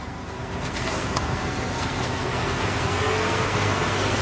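Motor vehicle noise: a steady low engine hum over road noise, slowly growing louder.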